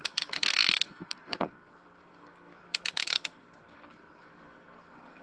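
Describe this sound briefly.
Fishing reel's line clicker ratcheting in four short bursts of rapid ticks as a biting catfish pulls line off the reel.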